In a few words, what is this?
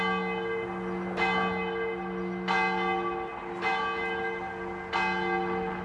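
church bell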